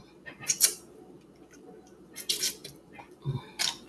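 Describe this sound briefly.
Close-up eating sounds.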